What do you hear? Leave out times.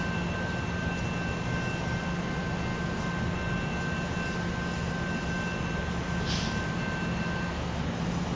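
Diesel locomotives of a heavy freight train, led by a CSX SD40-3, running with a steady low drone as the train approaches.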